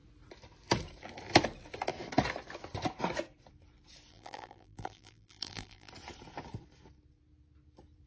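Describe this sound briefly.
Toy packaging handled close up: scattered taps, clicks and rustles of the cardboard box and paper insert.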